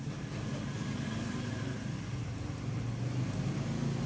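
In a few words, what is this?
rumble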